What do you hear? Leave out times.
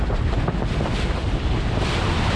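Wind buffeting the microphone aboard a sailboat under way, a steady loud rush with heavy low rumble.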